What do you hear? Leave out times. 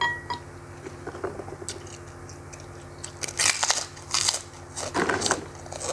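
Close-miked eating.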